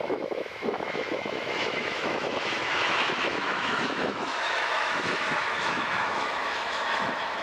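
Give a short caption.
Airbus A330-200 twin jet engines running loud and steady on the runway, a dense rushing roar with a faint steady whine.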